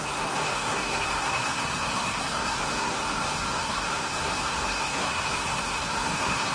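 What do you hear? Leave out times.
Steady faint hiss of background room tone with a thin high whine running through it; no distinct event.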